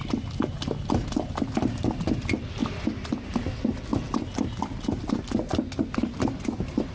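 Rapid, steady knocking of a utensil as the vendor chops and mixes chole kulche ingredients, about five strokes a second.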